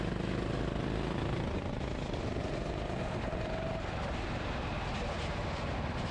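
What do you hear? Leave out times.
Go-kart engine running hard through a lap, heard from the driver's seat, its pitch wavering as the kart speeds up and slows through the corners.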